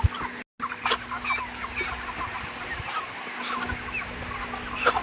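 A house full of broiler chickens clucking, many short overlapping calls from the flock, over a steady low hum. The sound cuts out completely for a moment under a second in.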